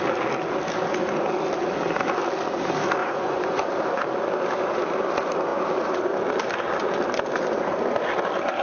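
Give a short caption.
Skateboard wheels rolling on pavement with a continuous rumble.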